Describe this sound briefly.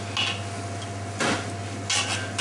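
A long carving knife trimming smoked salmon on a plastic chopping board: soft scraping swishes and light taps.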